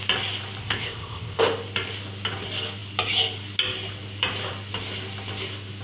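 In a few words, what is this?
wok stirring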